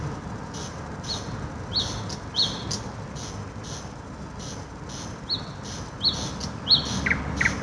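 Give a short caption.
Outdoor night ambience.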